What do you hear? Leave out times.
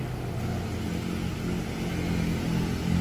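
A motor vehicle's engine running with a low hum that grows gradually louder.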